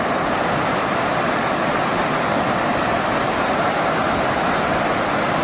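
River water rushing steadily over low rock ledges and small cascades.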